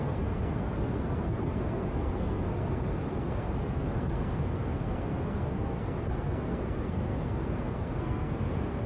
Oregon Coast Ocean
beach, coast, foley, noise, ocean, shore, textures